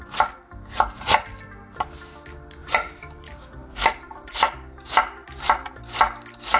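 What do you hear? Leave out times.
Kitchen knife chopping vegetables on a wooden cutting board.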